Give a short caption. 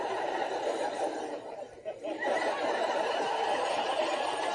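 Studio audience laughter from a Mr. Bean episode playing on a TV, heard through the set's speaker.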